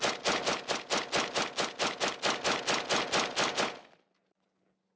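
M4-pattern AR-15 semi-automatic rifle in 5.56 mm fired in rapid succession, about five evenly spaced shots a second, stopping abruptly a little under four seconds in. The dust-fouled rifle cycles every round without a malfunction.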